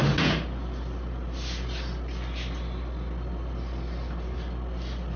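Plastic refrigerator crisper drawer handled and pushed shut, a rustle ending in a sharp knock about half a second in. After it, a steady low hum with a few faint ticks.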